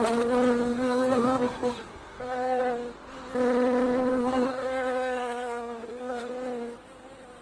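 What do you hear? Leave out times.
Buzzing of a bee.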